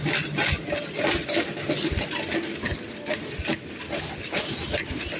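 Irregular clicks and knocks from a phone being carried and handled while walking, over a faint indoor shop background.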